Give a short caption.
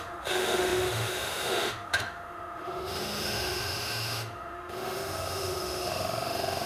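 A gouge cutting into a square wooden spindle blank spinning on a Coronet Herald wood lathe, knocking its corners down towards round.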